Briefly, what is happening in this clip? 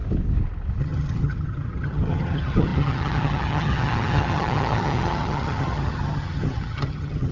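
Wind buffeting the microphone aboard a motorboat, a steady low rumble.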